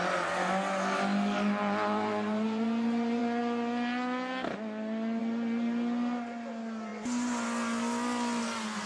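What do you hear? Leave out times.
Turbocharged Renault Clio Kit Car rally engine revving hard under full throttle, its pitch climbing through each gear and dropping at every shift or lift. The sound breaks off abruptly a few times where clips are spliced together.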